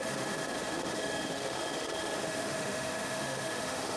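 Steady drone of the filming aircraft's engine heard inside the cabin: an even noise with a few constant tones running through it, unchanging throughout.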